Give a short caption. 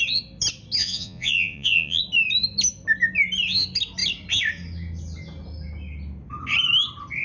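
Oriental magpie-robin (kacer) singing loudly: a continuous run of varied sharp whistles and scratchy notes, many falling quickly in pitch, in phrases with short gaps between them.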